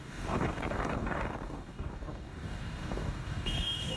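Wind buffeting the microphone of a moving motorbike, over the drone of motorbike and car traffic. A high, steady whine comes in near the end.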